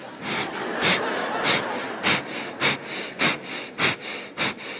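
Bellows breathing into a microphone: a woman pumps out short, forceful exhalations through the nose in a steady rhythm, about two a second, her abdomen contracting on each one.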